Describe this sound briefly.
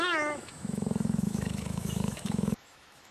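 Big cats vocalising.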